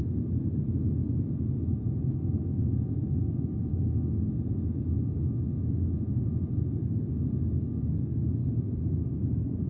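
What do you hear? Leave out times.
Airliner engines and airflow heard from inside the passenger cabin during the descent to land: a steady, loud low roar with a faint constant whine above it.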